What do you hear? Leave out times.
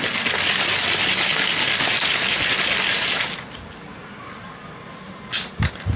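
Carbonated soda in a plastic bottle fizzing with a crackling hiss, in two spells.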